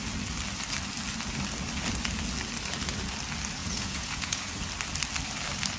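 Noodles frying in a pan, the water left in the pan steaming: a steady sizzling hiss with scattered sharp crackles throughout.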